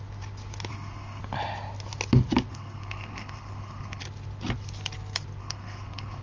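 A plastic glue bottle set down on a cutting mat with one sharp knock about two seconds in, followed by a smaller tap, among light rustles and clicks of paper being handled. A low steady hum runs underneath.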